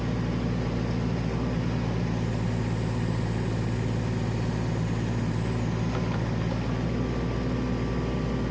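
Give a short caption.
Kubota RX-203S compact excavator's diesel engine running steadily.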